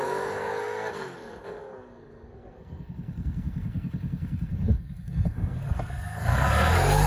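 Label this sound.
car engine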